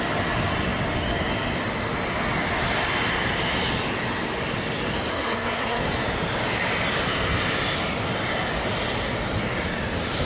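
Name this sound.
jet engine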